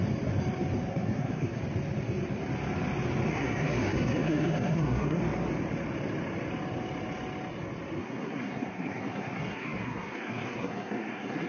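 Coaches of a long-distance passenger train running past close by, wheels rumbling steadily on the rails. The rumble grows louder about three and a half to four and a half seconds in, then eases off a little.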